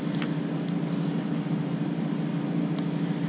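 A steady low mechanical hum from a running machine, holding the same pitch throughout, with a couple of faint light clicks about half a second in.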